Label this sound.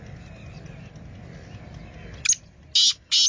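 francolin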